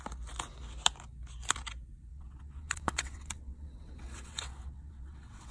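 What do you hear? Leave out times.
Plastic opening pick worked along the edge of a Samsung Galaxy A21's back panel, slicing through the adhesive: irregular scraping with scattered clicks and crackles, over a steady low hum.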